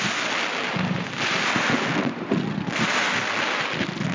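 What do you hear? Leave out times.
Fireworks display.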